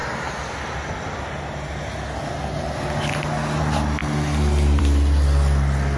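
A motor vehicle's engine running with a steady low hum, swelling louder about three seconds in and easing off near the end, with a few faint clicks.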